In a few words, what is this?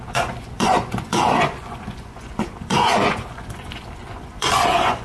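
spoon on pan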